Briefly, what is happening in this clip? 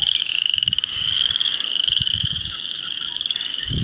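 Marsh chorus of many frogs trilling steadily together, one close-packed high trill repeating over and over. Occasional low rumbles come and go underneath.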